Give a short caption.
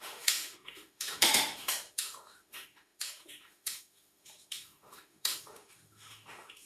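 Eating sounds: metal forks clicking against plates and wet chewing of syrup-soaked rasgulla and gulab jamun, heard as short, irregular clicks and smacks.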